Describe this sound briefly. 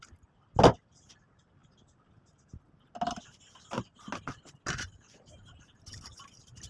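A metal fork scraping and clicking against a metal pan as a masala is stirred, with stretches of frying sizzle.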